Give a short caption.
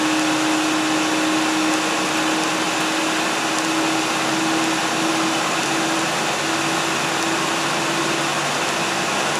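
Running noise of a diesel train heard from inside the carriage: a steady rumble with a droning engine tone.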